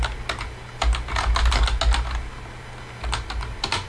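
Computer keyboard being typed on: a quick, irregular run of key clicks as a long command is entered.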